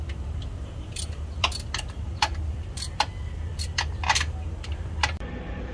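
Metal tools clinking against engine parts: a scattered series of sharp metallic clinks and taps, about a dozen in five seconds, over a steady low hum. The clinks stop about five seconds in.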